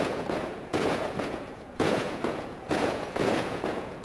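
Fireworks display: aerial shells bursting overhead, six sharp bangs about a second apart, each trailing off in echo, with smaller pops in between.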